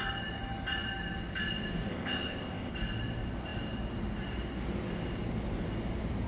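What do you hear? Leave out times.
NJ Transit commuter train, a cab car leading multilevel coaches, rolling past close by with a steady heavy rumble of wheels on rail.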